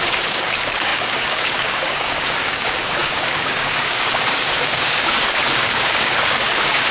studenice, slovenia - at the concreet barrier
Poljčane, Slovenia, 27 July 2014